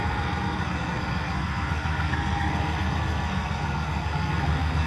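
Alco FA-1 diesel locomotive's V16 engine running steadily, heard from inside the cab as a constant low rumble.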